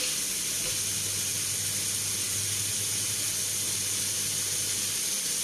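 Bicol Express ingredients sizzling in a cooking pan, a steady hiss, with a single sharp click just after the start.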